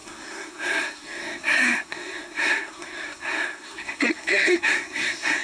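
A hiker panting heavily from the climb, with quick breaths a little under a second apart. The breaths grow louder past the middle, with a couple of voiced gasps.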